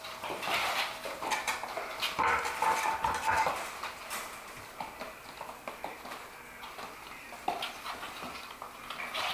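Six-week-old Sheltie puppies playing: a couple of short, high yips about two and a half and three and a half seconds in, among scattered light clicks and clatter.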